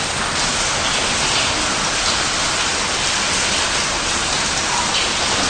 Rijeka, Croatia - Building under construction